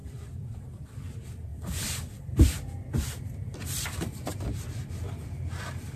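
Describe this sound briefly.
Fabric rustling and a stiff cardboard comic book board tapping and sliding on a cutting mat as fabric is folded around it: scattered light taps and brief swishes over a steady low hum.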